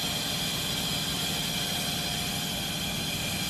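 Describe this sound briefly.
Industrial machinery running with a steady hum.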